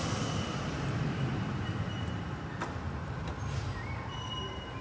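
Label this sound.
tram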